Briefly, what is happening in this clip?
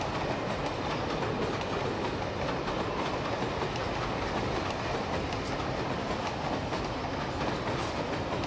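Freight wagons rolling across a steel trestle viaduct: a steady rumble and clatter of wheels on the bridge.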